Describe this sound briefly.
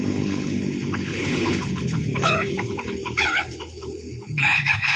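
Gamecock roosters in wire pens crowing in turn, about six crows spread through, with short clucks in between.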